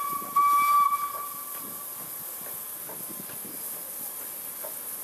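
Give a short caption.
Steam whistle of a 1907 SJ E2 steam locomotive sounding two short blasts on one pitch.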